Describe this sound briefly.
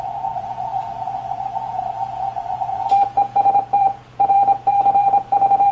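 Morse code sidetone from a Yaesu FT-1000MP transceiver, a single mid-pitched tone keyed in even, computer-timed dots and dashes, sending a CQ call on the 40 m CW band.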